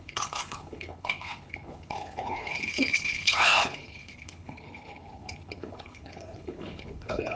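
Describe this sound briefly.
Drinking from a glass beer mug of iced drink: ice cubes clink and rattle against the glass amid liquid sloshing and swallowing. There are scattered small knocks and two stretches of clinking with a ringing glass tone.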